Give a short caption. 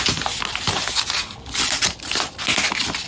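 Paper envelope being handled and opened by hand, with drawings on paper slid out.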